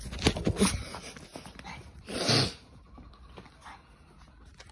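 Small Chihuahua-type dog greeting excitedly at close range: scuffling and clicks as it squirms on the sofa in the first second or so, then one short, sharp, breathy burst about halfway through.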